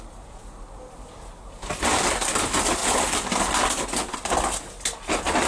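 A shopping bag rustling and crinkling as it is rummaged through, starting about two seconds in and lasting about three seconds, with a couple of sharp knocks near the end.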